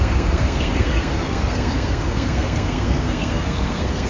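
Outdoor ambience: a steady low rumble with faint scattered ticks and a few faint chirps above it.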